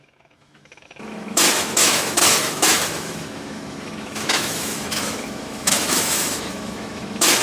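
About eight sharp, irregularly spaced strikes over a steady low hum, starting about a second in after silence.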